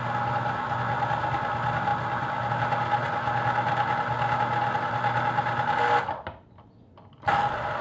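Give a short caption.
Cuisinart Pulp Control citrus juicer's electric motor spinning the reamer as lemons are pressed down on it, a steady hum.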